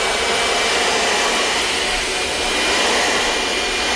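Upright vacuum cleaner running with a steady rushing drone.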